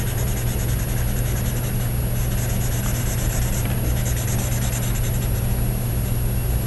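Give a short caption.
Graphite pencil and blending stump scratching and rubbing on drawing paper while shading, over a steady low hum.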